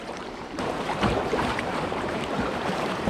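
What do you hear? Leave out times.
River water rushing and splashing around a small boat moving downstream.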